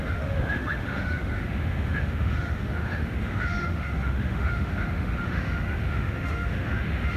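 A flock of geese flying overhead, honking many times a second without a break, over a steady low rumble of wind on the microphone.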